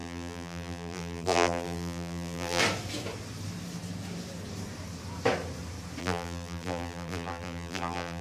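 A handful of sharp knocks and clatters, the loudest about one and two and a half seconds in and several in quick succession near the end, over a steady low machine hum.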